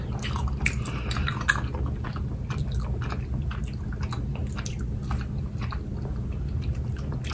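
People chewing and biting slices of fresh peach close to the microphone: quiet, irregular wet clicks and smacks of the mouth.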